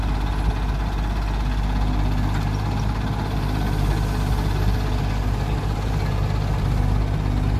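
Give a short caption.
Diesel engines of a Mahindra tractor idling and a Tata Hitachi EX70 excavator digging, running steadily.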